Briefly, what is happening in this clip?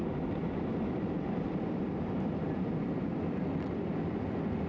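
Steady cabin noise of an Airbus A319 heard from a window seat over the wing on final approach and landing: CFM56 turbofan engines and rushing airflow, with a faint steady hum.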